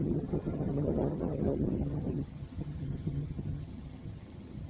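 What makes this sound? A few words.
wind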